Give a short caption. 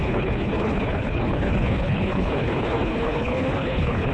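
The brushless motors and propellers of an LKTR 120 FPV racing quadcopter, heard close from on board: a loud, continuous whine whose pitch keeps rising and falling with the throttle, over a steady hiss.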